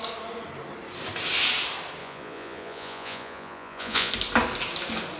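Handling noise from MDF kitchen cabinet doors: a brief rustle about a second in, then a cluster of clicks and knocks about four seconds in as a door is moved and swung open.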